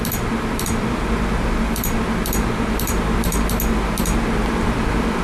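Computer mouse button clicking, about nine faint, sharp clicks at an uneven pace, the clicks of deleting devices one after another from a web page, over a faint steady low hum.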